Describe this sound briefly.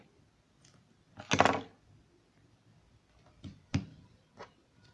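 Short bursts of handling noise at a tabletop as adhesive tape is pulled and torn.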